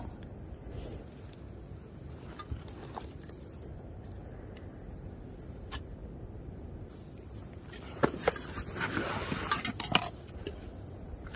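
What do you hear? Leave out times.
Insects chirring steadily at a high pitch, with scattered rustles and clicks of camping gear being handled: pouches, a cardboard box and a backpack.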